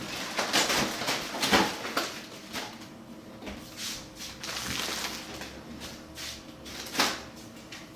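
Plastic zip-top bags of wrapped sandwiches rustling as they are packed into a pull-out freezer drawer, with a series of short knocks and bumps.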